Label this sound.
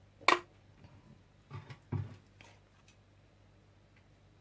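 spoon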